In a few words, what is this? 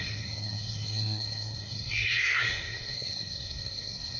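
animal calls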